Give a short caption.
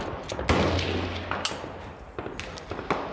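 Rifle shots on an open firing line: several sharp reports at irregular intervals.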